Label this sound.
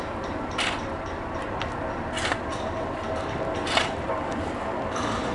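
shovel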